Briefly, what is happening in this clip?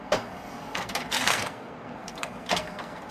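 Singer/Superba knitting machine carriage pushed by hand along the needle bed, a steady rasping of the carriage over the needles.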